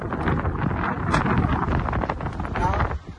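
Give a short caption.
Wind buffeting the microphone: a loud, low, gusting rumble mixed with rustling and scuffs from movement.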